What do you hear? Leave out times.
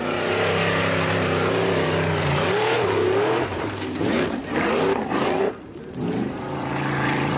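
Formula Offroad hill-climb buggy's engine revving hard.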